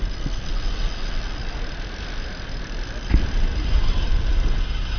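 Steady wind and surf noise at the water's edge, with a single sharp knock a little over three seconds in.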